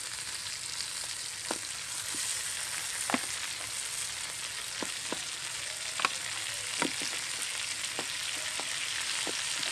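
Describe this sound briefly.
Chicken legs frying in hot oil in a steel wok.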